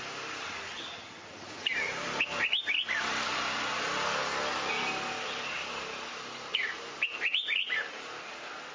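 Red-whiskered bulbul calling in three bursts of quick, sharp chirping notes a few seconds apart.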